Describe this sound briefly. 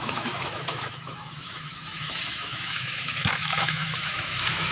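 Pigeons stirring in a wooden cage, with a few sharp knocks.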